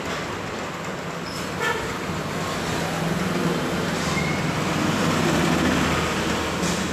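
Road traffic noise: a steady low engine rumble from passing vehicles, swelling in the middle.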